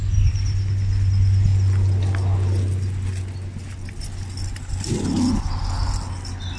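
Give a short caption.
Small birds chirping and singing in short high phrases.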